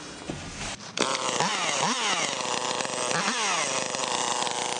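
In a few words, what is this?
chainsaw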